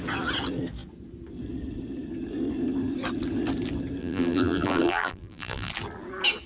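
Low, rough growling from a small creature, in two long stretches, followed near the end by a run of sharp clicks and snaps.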